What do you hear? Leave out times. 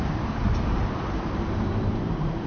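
Road traffic passing close by: steady tyre and engine noise from cars and a van.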